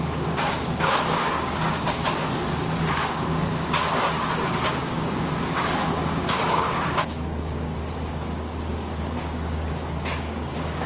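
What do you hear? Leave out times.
A steady low mechanical hum with scattered knocks and clatter over it.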